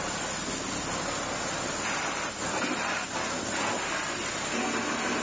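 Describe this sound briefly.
High-pressure water jets spraying hard onto a Cat 24 motor grader's steel frame, blade and tyres: a steady, loud hissing rush of water, with a faint low hum underneath.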